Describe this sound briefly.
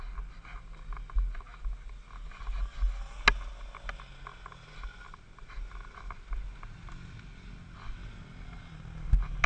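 SSR150 pit bike's single-cylinder four-stroke engine running at low speed, heard through a helmet-mounted camera with a deep rumble of wind and jolting on the microphone.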